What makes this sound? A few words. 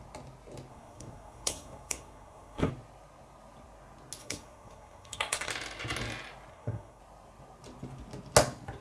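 K'nex pieces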